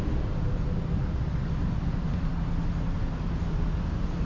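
Street traffic noise, a steady low rumble of cars on a city road.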